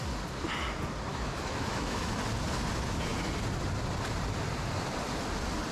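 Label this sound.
ocean waves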